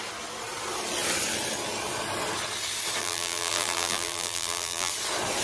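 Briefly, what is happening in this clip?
Brazing torch flame hissing steadily as the copper capillary tube is brazed into a TX valve.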